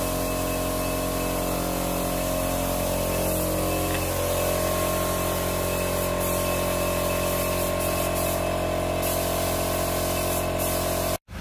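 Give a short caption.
Spray gun hissing over a steady motor hum while a vehicle's wheel area is spray-painted.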